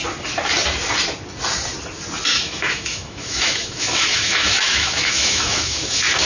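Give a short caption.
Yellow craft paper being folded and creased by hand: soft, irregular rustling and crackling, with several sharper crinkles scattered through.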